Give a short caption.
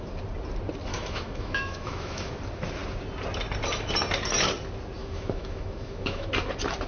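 Scattered small clicks and snips of hand tools being handled.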